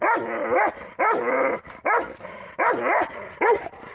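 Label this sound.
dog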